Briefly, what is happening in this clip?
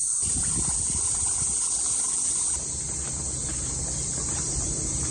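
Cicadas droning in a steady, high-pitched summer chorus.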